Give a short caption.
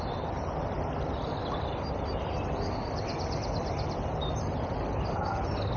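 Steady rushing of a small river, with faint birds calling over it.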